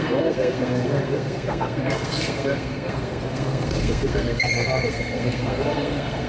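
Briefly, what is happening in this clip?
Badminton rackets hitting shuttlecocks in irregular sharp knocks, with short sneaker squeaks on the court floor, in a large echoing gym hall with players' voices in the background.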